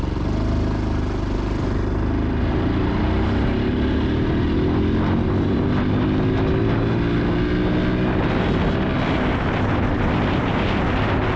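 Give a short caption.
Honda Super Cub C125's single-cylinder 125 cc engine on the move.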